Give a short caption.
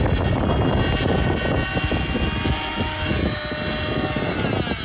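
Radio-controlled helicopter flying aerobatics. The pitch of its motor and rotor rises and falls continually.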